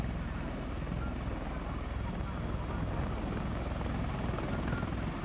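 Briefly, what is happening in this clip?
V-22 Osprey tiltrotor running with its rotors turning in helicopter mode: steady rotor and turboshaft engine noise with a high turbine whine.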